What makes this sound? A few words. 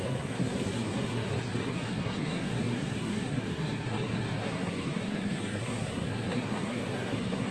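train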